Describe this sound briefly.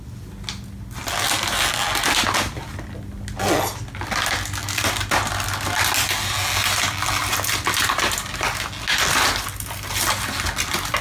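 Clear plastic blind-bag packets crinkling and rustling on and off as they are handled and opened by hand, with small sharp plastic clicks in among them.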